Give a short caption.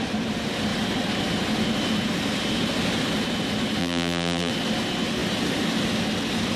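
Boeing 777-300ER's GE90 turbofan engines idling on the ramp.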